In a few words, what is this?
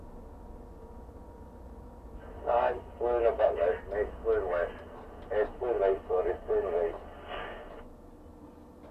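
radio voice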